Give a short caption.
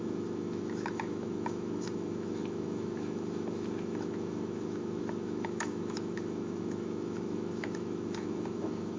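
Scattered light clicks and taps of a steel pick and pliers working in a Stihl FS56RC's plastic recoil starter housing as the pull cord is fed through, over a steady low hum.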